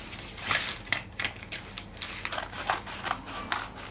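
Scattered small clicks and rustles of small items and packaging being handled.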